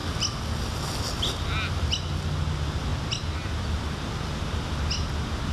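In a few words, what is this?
bird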